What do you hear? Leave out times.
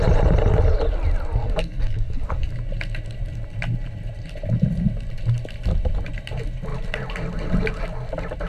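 Underwater water noise as a spearfisher swims.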